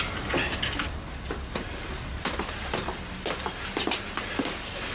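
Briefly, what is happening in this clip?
Irregular clicks, rattles and scuffs of a door being worked open and footsteps, over a steady low hum.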